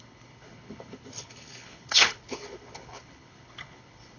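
Laser-cut living hinge in 1/8-inch Baltic birch plywood flexing as it is bent by hand, its cut lattice giving light ticks and crackles and one short rasp about two seconds in.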